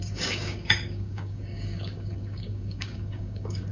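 A fork cutting through a pancake and clicking once sharply against the plate about a second in, then a few faint cutlery clicks, over a low steady hum.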